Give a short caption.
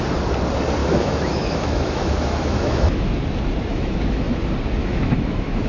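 Waves churning and breaking around a boat's hull in rough inlet water, with wind buffeting the microphone.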